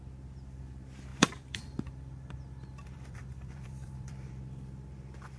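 A bat hits a ball off a batting tee with one sharp crack about a second in, followed by two lighter knocks a moment later as the ball lands. A steady low hum runs underneath.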